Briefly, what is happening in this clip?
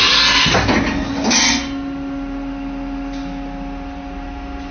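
Haas Super Mini Mill running through automatic tool changes.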